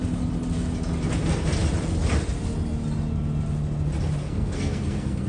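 Alexander Dennis Enviro 200 single-deck bus heard from inside the saloon while on the move: the diesel engine and driveline run with a steady low drone. The pitch of the drone shifts about one and a half seconds in and again about three seconds in.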